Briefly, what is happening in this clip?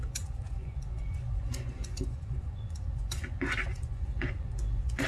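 Metal knitting needles clicking and tapping against each other at irregular intervals while stitches are purled, over a low steady hum.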